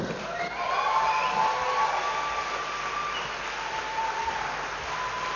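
Theatre audience applauding steadily, fairly quietly, with a few faint cheering calls rising over the clapping.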